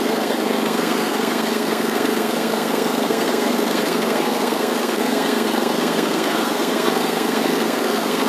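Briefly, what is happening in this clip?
Small petrol engine of a walk-behind cultivator running steadily under load as it tills a furrow.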